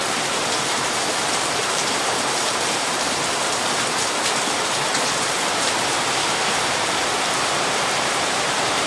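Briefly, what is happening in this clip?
Heavy rain falling steadily: a dense, even hiss of drops with faint sharper ticks.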